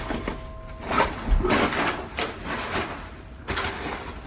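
Soft handling scuffs and rustles, several short noisy bursts, with a faint steady tone that stops about a second in.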